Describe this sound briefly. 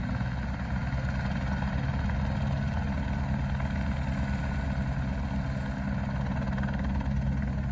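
Eurocopter AS350 police helicopter running on the ground before lift-off: the rapid chop of the main rotor over the turbine's drone.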